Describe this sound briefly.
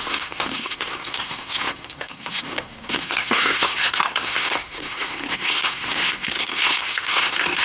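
Origami paper crinkling and crackling as it is folded and creased by hand, a dense run of sharp, crisp crackles that comes and goes in short flurries.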